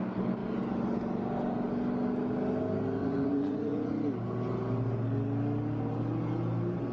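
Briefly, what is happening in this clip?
Car engine accelerating under load, heard from inside a car.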